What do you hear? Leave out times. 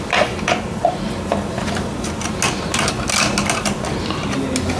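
Scattered light metallic clicks and taps from a screwdriver loosening the screws that hold the stainless steel lever handles of a glass door patch lock, over a faint hiss.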